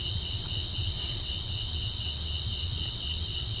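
Crickets trilling steadily and high-pitched, over a low background hum.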